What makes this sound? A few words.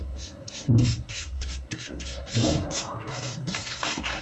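brush on wood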